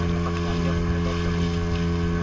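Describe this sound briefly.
Outrigger fishing boat's engine running at a steady cruising speed, one unchanging note, with water and wind rushing past the hull.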